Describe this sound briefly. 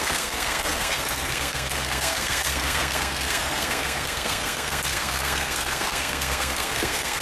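Steady rain falling, an even hiss with many individual drops ticking through it.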